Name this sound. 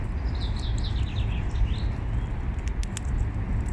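bird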